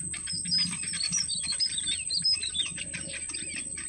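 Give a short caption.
Yellow bittern nestlings begging: many short, high-pitched chirps repeated throughout as the parent feeds them.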